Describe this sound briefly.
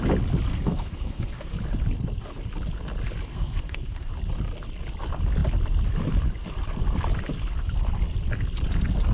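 Wind buffeting the microphone, with choppy water slapping irregularly against the hull of a small boat.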